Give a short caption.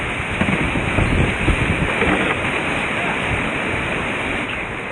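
Creek whitewater rushing and splashing close around a whitewater kayak running a rapid, a steady roar of water that swells louder at times.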